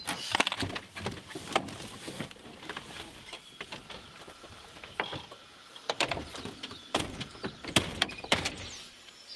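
Clicks and knocks of someone climbing out of a pickup truck and working its door, with a cluster of loud knocks about two-thirds of the way through.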